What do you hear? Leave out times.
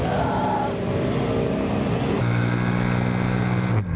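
Engine of a mud-racing side-by-side (UTV) running at high revs.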